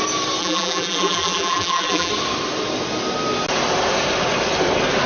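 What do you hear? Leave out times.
Handheld power tool working a metal part held in a vice: a steady whine whose pitch sags slightly, over a rough grinding noise.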